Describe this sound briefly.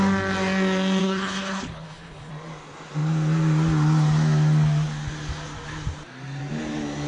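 Classic cars accelerating hard one after another, their engines revving up through the gears in several short runs.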